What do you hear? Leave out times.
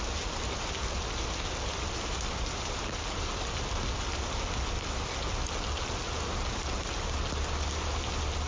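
Steady rain ambience: an even hiss of rain falling on a surface, with a low rumble underneath and a few isolated sharp clicks.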